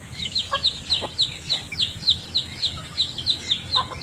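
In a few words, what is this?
chicken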